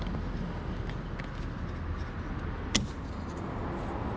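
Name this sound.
car engine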